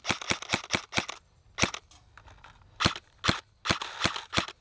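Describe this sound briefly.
Airsoft rifle firing snappy semi-automatic shots: a quick string of about eight, one more after a short pause.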